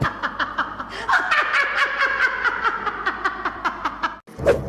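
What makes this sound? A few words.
dog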